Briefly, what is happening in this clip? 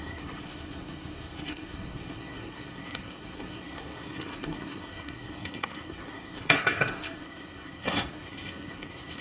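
Chicken paksiw simmering faintly in its sauce in a pot.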